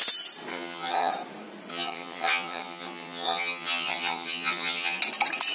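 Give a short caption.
Wire whisk beating eggs in a stainless steel bowl. A few scattered clinks and knocks come first.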